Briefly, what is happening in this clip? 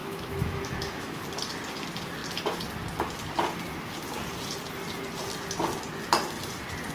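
Oil sizzling steadily as masala-coated fish shallow-fries in a pan. A few sharp clinks and scrapes of a steel spoon against the pan ring out.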